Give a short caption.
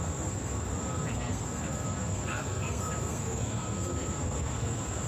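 Steady high-pitched insect chorus, a continuous thin trilling drone, faint under low background rumble, with a few faint short chirps.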